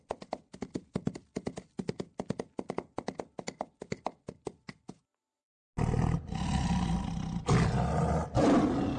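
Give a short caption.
A string of separate animal sounds. It opens with a hippopotamus calling in wavering tones.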